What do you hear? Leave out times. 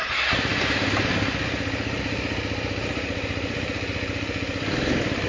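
Two clicks.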